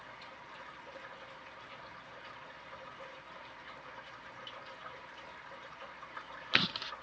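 Tap water running steadily from a hose into a 180-gallon glass aquarium that is being filled. About six and a half seconds in there is a sharp knock, followed by brief clattering near the end.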